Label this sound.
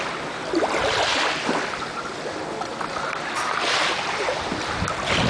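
waves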